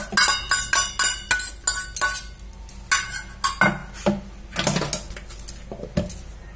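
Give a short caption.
Steel spoon scraping and knocking against a steel kadhai and a steel mixer-grinder jar as cooked masala is scooped across.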